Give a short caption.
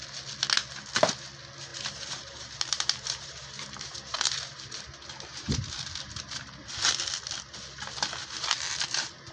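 Clear plastic bubble wrap crinkling and rustling in irregular crackles as it is unwrapped by hand from a new flashlight.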